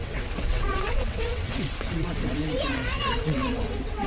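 Several people talking at once, with a child's higher voice among them, over a steady low rumble.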